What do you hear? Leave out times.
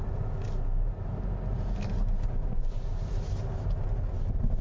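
Inside a Mercedes-Benz car cabin while it drives: a steady low rumble of engine and road noise.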